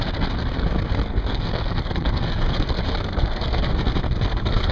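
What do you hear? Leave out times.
Strong wind buffeting the microphone and water rushing along the hull of a small sailboat under sail.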